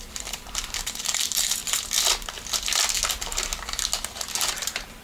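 Foil wrappers of trading-card packs crinkling and tearing as they are ripped open and handled, in quick irregular crackles from about half a second in until near the end.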